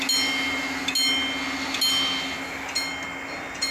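Level-crossing warning bell ringing, a repeated single ding a little under once a second, five strikes in all, over a steady low hum.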